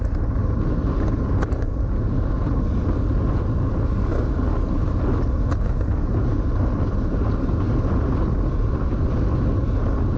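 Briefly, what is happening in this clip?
Wind buffeting the microphone of a camera on a road bike riding at race speed: a loud, steady low rumble with a few faint clicks.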